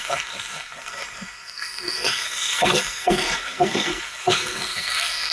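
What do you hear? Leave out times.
Herb garlic chicken pieces sizzling in a skillet as they crisp, a steady hiss broken by scattered pops and light knocks.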